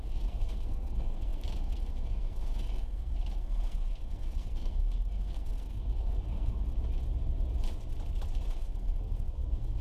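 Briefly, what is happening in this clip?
Volvo B9TL double-decker bus's six-cylinder diesel engine and drivetrain running while the bus is under way, a steady low rumble.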